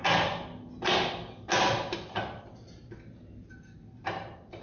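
Pinion nut holder tool clanking against the inside of a Volvo Penta SX lower unit housing as it is worked into place: three sharp metallic clanks within the first two seconds, each ringing briefly, then a few lighter knocks.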